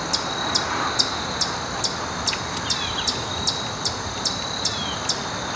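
Outdoor insect chorus, crickets or similar: a steady high trill with a short chirp repeating evenly a little more than twice a second.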